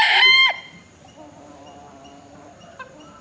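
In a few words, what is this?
rooster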